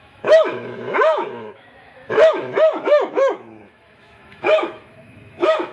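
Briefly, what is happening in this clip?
Labrador retriever barking repeatedly, in quick runs of two to four loud barks with short pauses between them.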